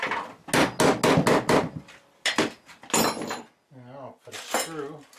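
Hammering: a quick run of sharp knocks, about five a second, as a wooden strip is driven into a metal bracket channel. A few more knocks and a brief metallic ring follow. A few muttered words come near the end.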